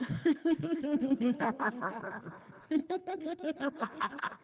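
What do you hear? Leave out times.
A woman's high-pitched cackling laugh: the "hihihi" of the kuntilanak ghost, in fast runs of short bouncing syllables with brief breaks between runs.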